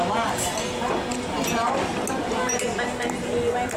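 Cutlery and dishes clinking a few times over the chatter of other diners in a busy café.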